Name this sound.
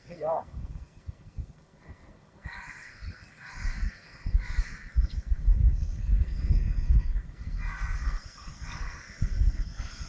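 wind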